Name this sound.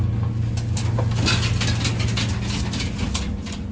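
elevator gate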